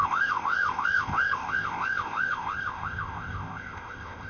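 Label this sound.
police siren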